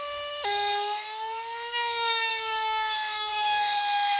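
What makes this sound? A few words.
power tool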